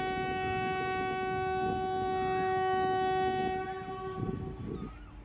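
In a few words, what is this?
train horn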